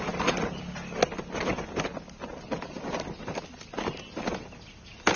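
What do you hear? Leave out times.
Caught fish flapping against a sack and the cast net as they are handled and dropped in.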